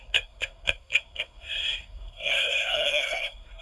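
A man laughing: a run of short chuckles, about four a second, then a longer drawn-out laugh with a slightly falling pitch.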